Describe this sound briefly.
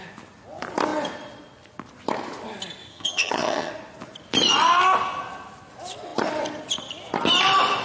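A long tennis rally on a hard court.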